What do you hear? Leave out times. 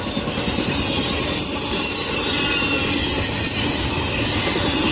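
Double-stack intermodal well cars of a freight train rolling past: a steady rumble of steel wheels on rail.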